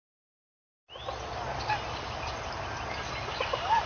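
Silence for about the first second, then faint wetland ambience: distant birds giving a few short rising-and-falling calls over a low rumble and a thin, steady high tone.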